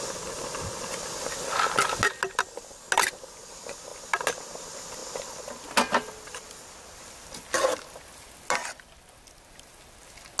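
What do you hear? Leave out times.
Fish broth boiling in an aluminium pot, a steady bubbling hiss with scattered small ticks.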